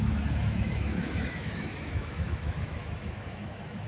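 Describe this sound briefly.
Road traffic passing close.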